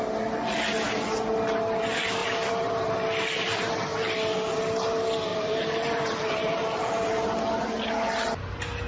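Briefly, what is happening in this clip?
Concrete conveyor truck running steadily, its engine and belt making an even-pitched drone. Scattered scrapes and knocks come from a rake and a hand edger working wet concrete.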